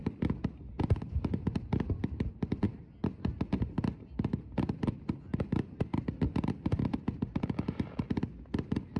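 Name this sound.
fireworks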